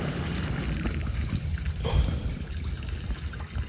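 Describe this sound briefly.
Wind buffeting the microphone: an uneven low rumble with a faint hiss of water or rain behind it.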